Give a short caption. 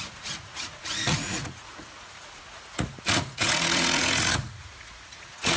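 Cordless drill driving a screw through a door jamb in stop-start trigger bursts.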